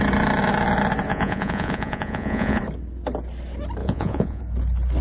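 Off-road vehicle engine running loud, cutting off abruptly about three seconds in. A few scattered knocks follow, and a low steady hum comes in near the end.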